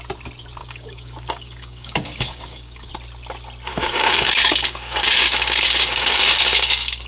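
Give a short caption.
Water splashing and trickling as gold paydirt is washed, with small clicks of gravel and stones.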